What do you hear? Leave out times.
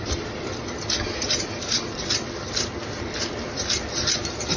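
Bangles on the wrists clicking and jingling in quick, irregular ticks as hands press a ball of dough and roll it out with a wooden rolling pin on a silicone mat.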